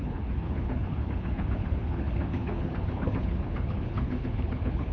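Escalator running, a steady low mechanical rumble.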